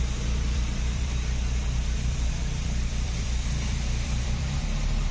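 Honda CR-Z's 1.5-litre four-cylinder engine idling, a steady low hum heard inside the car's cabin.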